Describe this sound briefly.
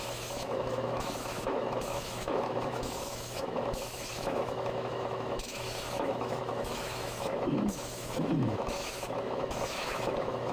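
Pneumatic drum sander running with a steady hum while a Baltic birch plywood boomerang is worked against its 180-grit sleeve.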